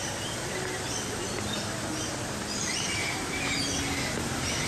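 Birds chirping: scattered short, high calls over a steady background of outdoor noise.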